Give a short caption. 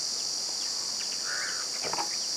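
Steady high-pitched chorus of insects buzzing.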